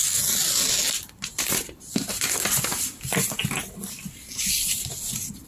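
Sheets of craft paper torn and handled by hand: one long rasping tear, scattered crinkles and rustles, then a second shorter rasp near the end.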